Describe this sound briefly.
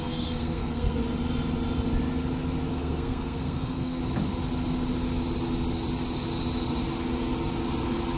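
Doosan hydraulic excavator's diesel engine running steadily, with a constant high whine over a low rumble.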